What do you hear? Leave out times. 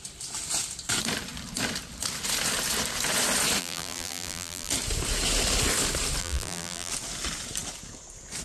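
Footsteps crunching through dry leaf litter, with leaves and twigs rustling.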